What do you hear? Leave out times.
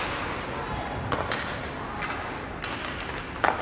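Ice hockey play: sharp clacks of sticks and puck at irregular intervals.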